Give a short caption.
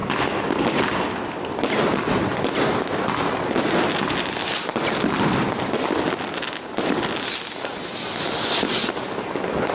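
Fireworks going off without pause: a dense stream of bangs and crackling firecrackers, with aerial shells bursting overhead.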